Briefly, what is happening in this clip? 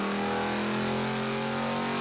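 A C6 Corvette Z06's 7.0-litre LS7 V8 with an aftermarket heads-and-cam package, making two full-throttle runs on a chassis dyno.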